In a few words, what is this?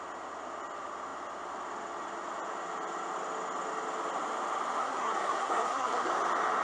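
diesel locomotive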